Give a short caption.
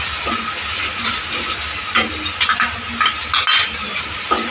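Sauce frying in a steel kadhai while a wooden spatula stirs it, as flour paste is added to the pan.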